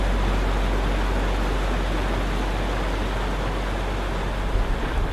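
Steady rushing water, an even hiss with a low rumble under it. Near the end the low rumble starts to flutter.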